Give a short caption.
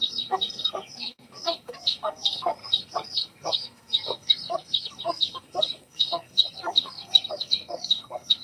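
Chickens.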